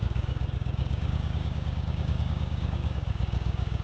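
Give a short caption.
1975 Ford F-100's V8 engine running steadily at low revs.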